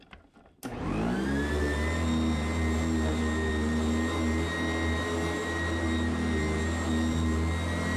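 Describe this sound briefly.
A few clicks and knocks.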